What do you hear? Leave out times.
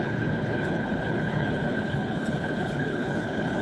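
Chiba Urban Monorail Type 0 suspended monorail car running and slowing into a station, heard from inside the car.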